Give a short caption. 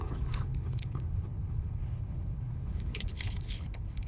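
Hand tools working the small bolts of an intake manifold runner control valve: scattered metal clinks and scrapes of a socket wrench.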